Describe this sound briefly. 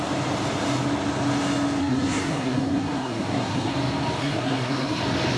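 Freight train passing.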